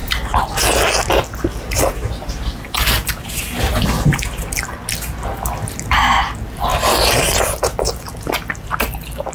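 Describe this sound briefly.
Close-up eating sounds of someone biting into and chewing pig's trotters: wet smacking and sucking with sharp clicks of tearing skin and gristle, coming in irregular bursts.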